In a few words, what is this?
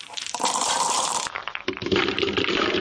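marble run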